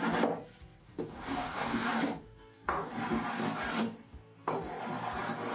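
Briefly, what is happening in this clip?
Spokeshave cutting shavings along the live edge of an oak slab, a rasping stroke repeated over and over.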